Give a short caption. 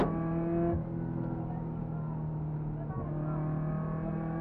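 Škoda 130 rally car's four-cylinder engine, heard from inside the cabin, being driven hard on a stage.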